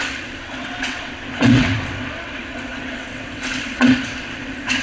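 Ice hockey practice: two loud, sharp cracks of pucks and sticks, about two and a half seconds apart, the first the louder with a low thud and a short ring, with lighter clicks between. A steady low hum runs underneath.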